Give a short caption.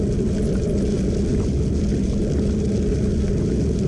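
Steady low rumble of wind buffeting the microphone and tyres rolling on a gravel trail, moving at about 12–15 mph.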